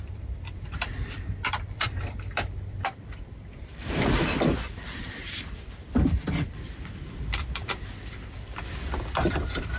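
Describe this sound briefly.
Hands working on plastic electrical sockets and wiring with a screwdriver: scattered sharp clicks and taps, with a few short rustles.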